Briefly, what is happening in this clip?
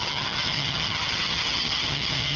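Steady outdoor background hiss, strongest high up, over a faint low rumble, with no distinct thunderclap or other event.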